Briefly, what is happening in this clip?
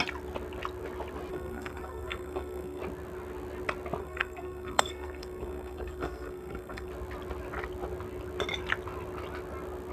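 Metal spoon and fork clicking and scraping against a bowl and a small plate of rice while eating, with mouth sounds of chewing, over a steady faint hum.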